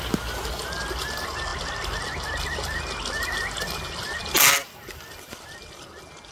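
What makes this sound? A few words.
bird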